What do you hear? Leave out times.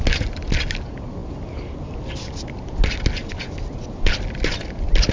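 Sharp clicks and knocks from a baitcasting rod and reel being handled close to the microphone.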